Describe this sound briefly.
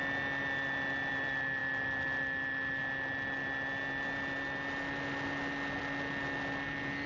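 The electric motor and propeller of a HobbyKing Sky Eye RC plane running steadily in cruise flight, a droning whine whose pitch wavers slightly, with air rushing past the onboard microphone.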